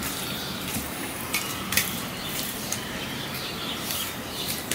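A hand mixing rice and okra in mustard sauce on a steel plate: soft squishing, with a few light clicks of fingers against the plate.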